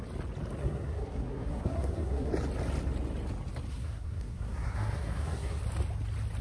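Fishing boat under way: a steady low engine drone with wind buffeting the microphone.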